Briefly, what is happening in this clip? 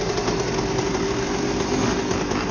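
Dirt bike engines.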